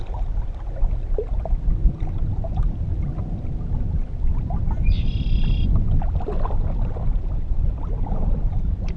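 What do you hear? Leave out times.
Kayak paddle strokes.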